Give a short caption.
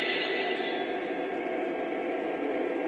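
O-gauge model freight cars rolling along three-rail track with a steady rumbling clatter.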